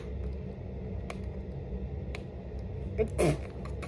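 A few light clicks from a small plastic eyeliner package being handled, then, about three seconds in, a short vocal sound falling in pitch. A steady low hum runs underneath.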